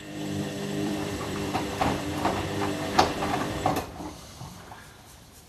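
Bush WMNB712EW washing machine turning its drum during a rinse: the motor hums up, water and wet laundry slosh and thud inside the drum, and the drum winds down and stops about three and a half seconds in.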